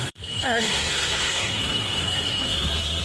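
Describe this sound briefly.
Road traffic in a jam.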